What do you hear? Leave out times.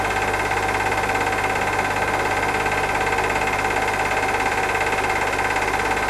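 Steady whirring hum of a cine film projector running, with several constant tones and no change in pitch or level.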